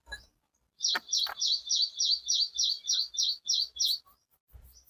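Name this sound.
bird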